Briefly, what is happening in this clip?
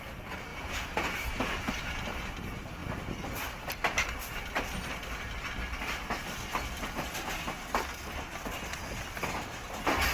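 Passenger coach wheels running on the track, a steady rumble broken by irregular sharp clicks and clatter as the wheels cross rail joints and points.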